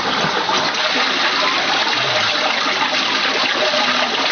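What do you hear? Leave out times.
Cut cabbage stir-frying in a hot pan, with a steady sizzle.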